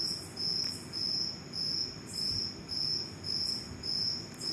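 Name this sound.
cricket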